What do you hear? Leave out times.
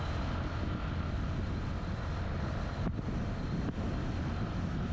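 Steady engine and road noise of a moving vehicle, with wind rumbling on the microphone.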